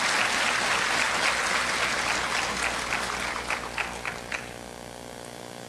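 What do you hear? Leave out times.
Audience applauding.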